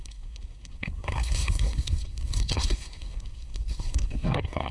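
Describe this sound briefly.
Muffled underwater sound of water moving against the camera's microphone, with many scattered knocks and scrapes as the diver's gloved hands and the camera handle the octopus among the rocks.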